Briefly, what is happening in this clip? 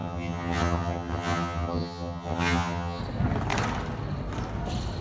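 A squash rally.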